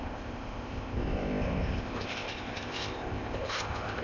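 Engine of a double-decker bus pulling away and approaching, its low drone rising abruptly about a second in, with short clicking and hissing sounds in the second half.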